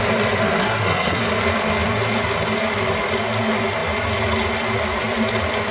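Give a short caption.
Water running steadily from a kitchen tap into the sink, a constant rushing stream with a low hum under it.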